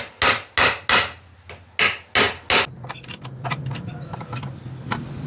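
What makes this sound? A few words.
hammer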